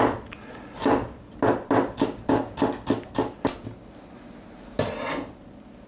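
Chinese cleaver cutting fresh ginger on a wooden chopping board. Two single chops, then a quick run of about eight knocks of the blade on the board, about four a second.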